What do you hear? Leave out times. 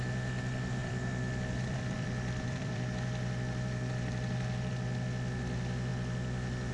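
Small engine of a ride-on motor vehicle running at a steady pitch as it is driven along.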